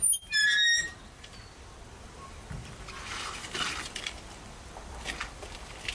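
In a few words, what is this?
squeak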